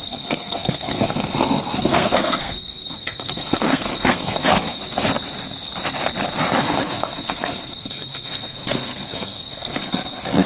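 Hands handling a padded cordura rifle bag: irregular rustling and scraping of the fabric, with a few sharp knocks, the loudest about four and a half seconds in and another about eight and a half seconds in. A steady high-pitched whine runs underneath.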